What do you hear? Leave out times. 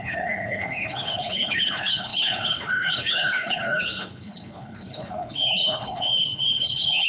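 Caged laughingthrushes singing long, varied runs of loud whistled phrases.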